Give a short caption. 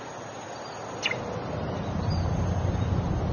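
Open-field ambience.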